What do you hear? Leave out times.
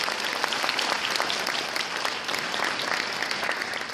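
An audience applauding.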